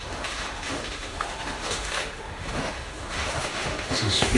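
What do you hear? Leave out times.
Cardboard supplement boxes being handled, opened and emptied by hand: scattered rustles, crinkles and light clicks of packaging.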